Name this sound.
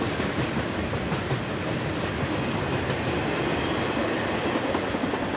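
freight train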